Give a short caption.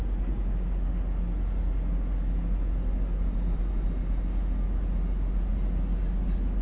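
Steady low rumble of a Konecranes ship-to-shore container crane's hoist machinery, heard inside the operator's cab as the spreader is lowered into the ship's hold.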